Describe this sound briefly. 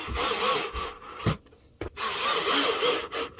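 A cordless drill drilling into plywood in short stop-start bursts.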